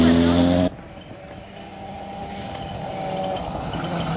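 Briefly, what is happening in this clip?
Rally car engines at full throttle on a dirt stage, the note climbing and dropping back in steps with each gear change.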